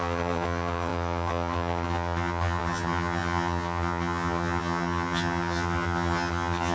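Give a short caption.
Road traffic passing a tram stop.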